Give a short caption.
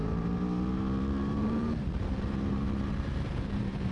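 2009 Yamaha R1 crossplane inline-four with Yoshimura exhausts accelerating.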